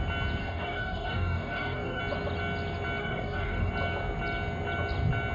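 Japanese railway level-crossing alarm bell ringing faintly in a steady repeated ding-ding, the warning that a train is approaching. A low rumble sits beneath it.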